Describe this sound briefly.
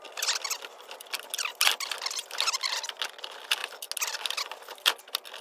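Cut copper windings from a washing machine motor being pried out with a screwdriver and dropped into a bucket: a dense run of metallic clinks, rattles and scrapes.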